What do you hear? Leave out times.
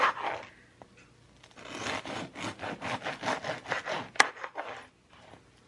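Serrated bread knife sawing through a homemade loaf's hard, well-baked crust on a wooden cutting board, in runs of quick back-and-forth strokes with short pauses between slices.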